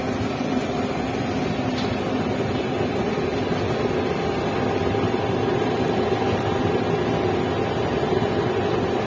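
Steady rushing hum of a gas-fired satay grill's burner running under the rack, even throughout.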